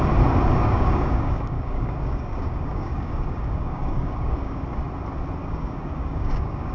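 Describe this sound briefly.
Steady road and tyre noise from a moving car.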